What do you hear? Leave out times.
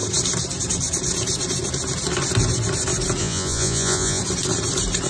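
Wet 400-grit sandpaper scrubbing over the handle of an old carbon-steel carving knife: a steady, wet, scratchy hiss.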